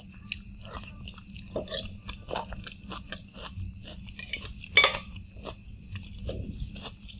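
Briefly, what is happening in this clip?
Close-miked chewing and wet mouth sounds of a man eating spoonfuls of street food, with a metal spoon clicking and scraping against a ceramic plate. There are many short clicks.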